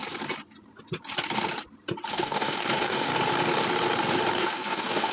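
Domestic sewing machine stitching a seam: two short runs, then a steady run of about three and a half seconds that is louder than the first two.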